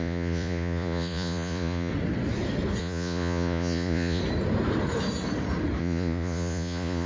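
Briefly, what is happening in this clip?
Georgia Central Railroad freight train's covered hoppers and boxcars rolling past: a steady rumble of steel wheels on rail, broken by clacks over the rail joints and brief high metallic wheel squeals.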